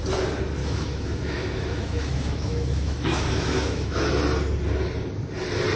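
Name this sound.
breathing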